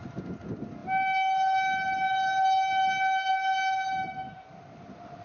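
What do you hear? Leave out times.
Indian Railways locomotive horns, in three cuts.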